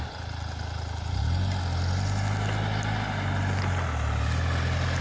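Hyundai Terracan SUV engine running at low revs as it crawls over rough off-road ground, a low drone whose note rises and falls with the throttle.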